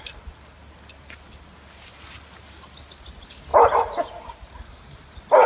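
A dog barking twice, about two seconds apart, each bark short and sharp.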